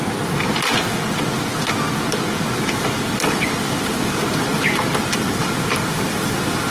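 Knocks and clatters of a macaque moving about inside a plastic pet carrier with a wire door. A sharp knock about half a second in is the loudest, with several lighter ones after it, over steady background noise.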